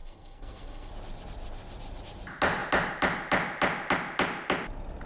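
Hand sanding a small hardwood block: faint light rubbing, then a run of eight quick, even back-and-forth strokes, about four a second, beginning about two seconds in.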